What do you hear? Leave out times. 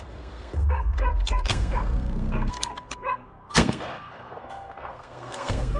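Hunting dogs barking repeatedly during a boar hunt.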